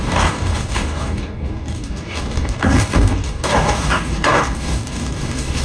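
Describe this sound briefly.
Raw blue crab shells knocking and clattering against a stainless steel tray and a clear plastic storage container as the crabs are handled and laid in. A few scattered sharp knocks.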